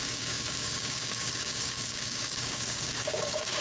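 Sliced onion and garlic sizzling steadily in hot oil in a nonstick pot. Near the end come a few light knocks as sliced mushrooms start tipping in from a plastic tray.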